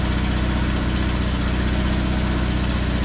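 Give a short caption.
A 1994 Ford E350 bucket van's engine idling steadily, running while the Telsta bucket lift is worked.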